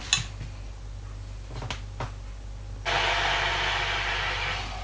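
A few faint clicks, then from about three seconds in a steady hiss from a steel pan of water heating on a gas stove burner.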